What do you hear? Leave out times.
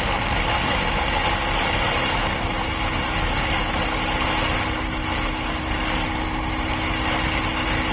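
BMW motorcycle engine running while riding, under heavy wind noise on the bike-mounted microphone.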